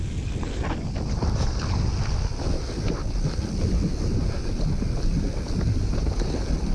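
Wind buffeting an action camera's microphone during a fast descent, over the rumble of mountain-bike tyres on a dirt trail and the knocks and rattles of the bike over bumps.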